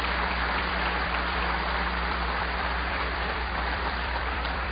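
Audience applauding: steady, even clapping with no break.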